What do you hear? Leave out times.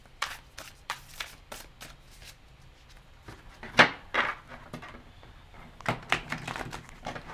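Moon Child tarot deck being shuffled and handled: a run of soft card clicks and flicks.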